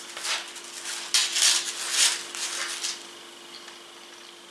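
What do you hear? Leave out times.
Close-up eating sounds of pizza: scattered wet mouth clicks and smacks from chewing.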